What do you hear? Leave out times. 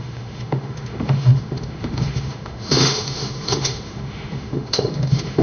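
A wheelchair tire's rubber bead being worked onto its metal rim by hand: irregular clicks, taps and rubbing as the tire is pushed and tucked around the wheel.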